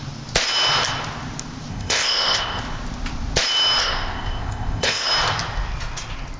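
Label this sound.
revolver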